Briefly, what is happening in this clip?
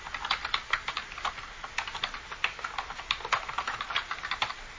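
Typing on a computer keyboard.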